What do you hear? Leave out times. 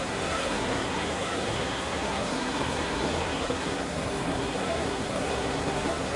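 Multi-spindle 4-axis CNC wood-carving router running, its spindles cutting several wooden table legs at once: a steady, loud mechanical noise with a few faint steady tones, no breaks.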